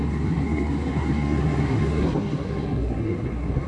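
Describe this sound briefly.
Hitachi Class 800 bi-mode train pulling away on its underfloor diesel engines.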